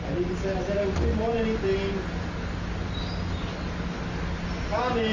Amstelveen morning
early morning iun suburbian Amastelveen bird in the Handkerchief tree
Amstelveen, The Netherlands